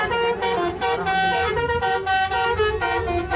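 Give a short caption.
Indonesian bus 'telolet' multi-tone horns playing rapid stepped tunes almost without pause.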